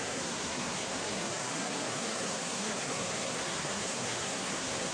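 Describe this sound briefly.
River whitewater rapids rushing steadily, a constant even roar of water.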